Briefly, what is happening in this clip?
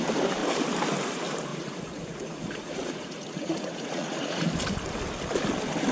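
Sea waves washing against the boulders of a rock breakwater, with wind gusting on the microphone.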